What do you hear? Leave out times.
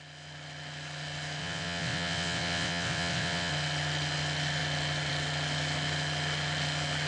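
MW6 microlight's engine and propeller running steadily at a constant pitch, heard from on board the aircraft.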